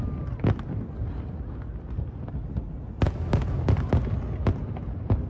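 Aerial firework shells bursting: a continuous low rumble with sharp bangs, one a little under half a second in and a quick run of about seven between two and a half and five seconds in.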